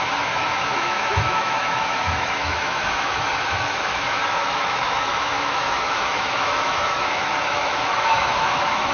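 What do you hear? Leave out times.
Handheld hair dryer blowing steadily on wet hair, a continuous rush of air with a faint high whine.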